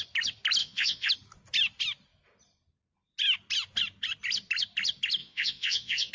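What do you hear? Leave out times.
Bar-winged prinia (ciblek) singing.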